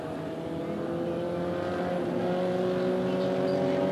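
A vehicle engine droning steadily at low speed. Its pitch rises slowly and it grows slightly louder across the few seconds.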